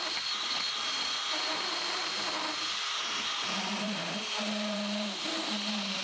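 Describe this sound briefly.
Cordless drill spinning a carbide double-cut burr, grinding wood out of the strike plate opening in a door jamb so the deadbolt can seat fully.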